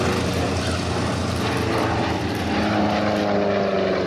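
A P-47 Thunderbolt and a Hawker Sea Fury flying past together, their big radial piston engines droning steadily. The engine note is loudest about three seconds in and drops a little in pitch as they go by.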